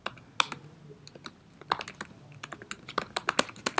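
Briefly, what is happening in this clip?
Typing on a computer keyboard.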